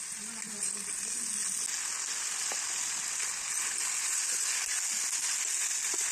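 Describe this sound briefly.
Sliced potatoes sizzling in oil in an iron kadhai over a wood fire, with a few sharp clicks of a metal spoon against the pan as they are stirred.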